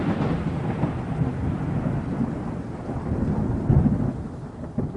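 Pool water splashing and churning as swimmers come off a water slide into the pool, with a fresh splash about four seconds in; the splashing dies down near the end.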